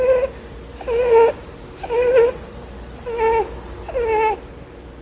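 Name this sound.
rabbit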